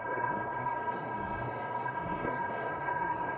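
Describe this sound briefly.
Ship's horn sounding long, steady blasts.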